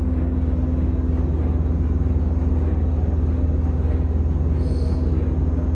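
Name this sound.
steam engine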